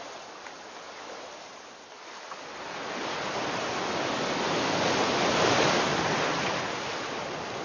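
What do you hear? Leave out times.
Ocean surf washing onto a beach.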